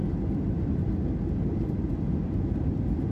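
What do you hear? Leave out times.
Inside an airliner cabin during the landing rollout, a loud, steady rumble of jet engines and wheels on the runway.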